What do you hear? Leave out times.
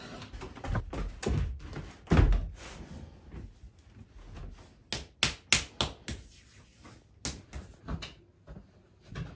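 Hands working bread dough in a wooden trough: irregular soft rubs and pats.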